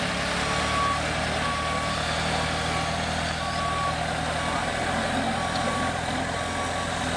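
Telehandler reversing: its reversing alarm beeps a single high tone about once a second over the steady running of its diesel engine.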